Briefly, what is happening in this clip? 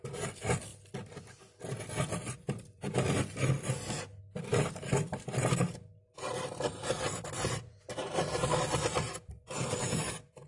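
Steel spoon scraping thick frost in an old freezer compartment, in repeated uneven strokes with short pauses between them.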